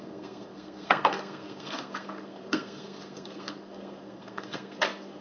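Knife blade clicking and scraping against a metal sheet pan as a slab of spare ribs is cut apart between the bones: about five sharp, irregularly spaced clicks.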